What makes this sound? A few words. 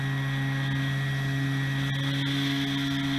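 model airplane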